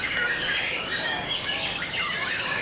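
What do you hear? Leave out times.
Caged white-rumped shamas (murai batu) singing at once in competition: a continuous tangle of quick overlapping whistles, trills and chattering phrases.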